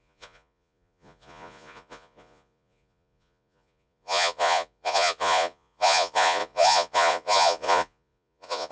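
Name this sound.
metal file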